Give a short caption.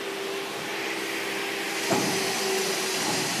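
Tyre-building drum's segmented steel shell moving closed during a test run.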